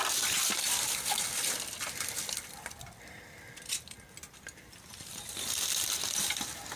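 Crunching and scraping of rubble and broken clay roof-tile fragments in two stretches, with one sharp clink a little after three and a half seconds in.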